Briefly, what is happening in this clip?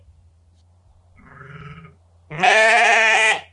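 Rams bleating.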